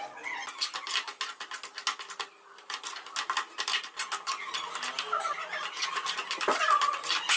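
Metal spoon scraping and clicking against a metal frying pan as semolina is stirred while it roasts in ghee over medium heat. The scrapes and taps come quickly and irregularly, with a brief lull about two and a half seconds in.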